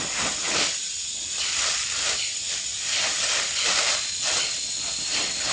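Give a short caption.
Camouflage fabric backpack being opened and rummaged through by hand.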